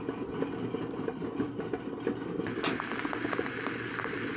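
Wax-cylinder phonograph running with a steady mechanical whir, then a sharp click about three seconds in as the reproducer needle is set onto the cylinder, followed by scattered crackles of the needle on the wax.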